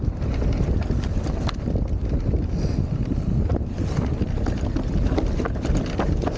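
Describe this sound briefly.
Mountain bike descending a rocky trail over large loose stones: the tyres and the bike clatter with constant irregular knocks and rattles, over heavy wind buffeting the microphone.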